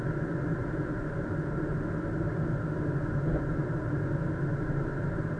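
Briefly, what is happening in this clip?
A car running, heard through a dashcam.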